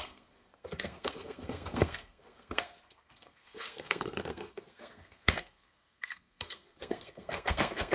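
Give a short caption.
Packing tape being picked at and torn on a cardboard shipping box, with scratches and short tearing sounds.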